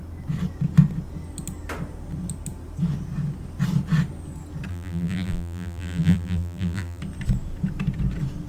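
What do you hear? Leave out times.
Computer keyboard and mouse clicks: irregular, scattered taps over a faint steady low hum.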